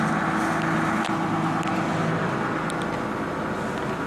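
Komatsu PC300 excavator's diesel engine idling steadily, with a single sharp click about a second in.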